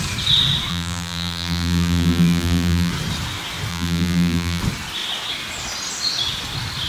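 Wind gusting through the forest in rising and falling waves, with a low rumble. A few short, high bird calls come about half a second in and again around five and a half to six and a half seconds in.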